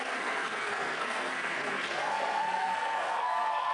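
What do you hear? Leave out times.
Audience applauding with whoops and shouts over the clapping.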